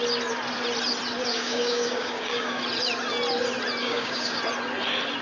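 Steady buzzing hum with many short, high chirps scattered over it, like small birds twittering.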